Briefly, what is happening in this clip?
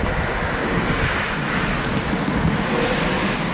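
Steady outdoor rumble and hiss on a small camera microphone.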